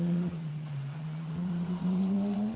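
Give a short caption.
Rally car on a gravel special stage going past at full throttle. It starts with a loud hissing rush.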